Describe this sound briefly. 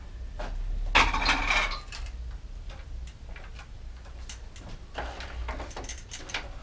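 Metal hand tools and bicycle parts clanking and rattling during work on a rear wheel.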